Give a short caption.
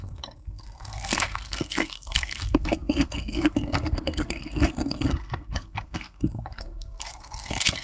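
Close-miked biting and chewing of sauce-glazed fried chicken.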